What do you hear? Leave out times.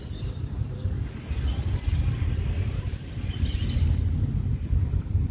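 Birds chirping in four short bouts over a steady low rumble of outdoor street noise.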